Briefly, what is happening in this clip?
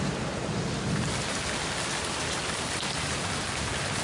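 Steady heavy rain hiss with four low rolls of thunder.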